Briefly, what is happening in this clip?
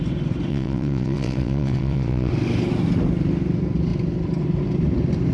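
Steady low rumble of engines and street traffic.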